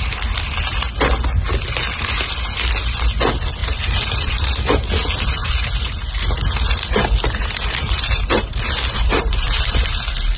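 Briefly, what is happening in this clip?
Slime being pulled apart and squeezed in the hands, making a dense crackling, crunchy tearing sound with scattered sharp pops.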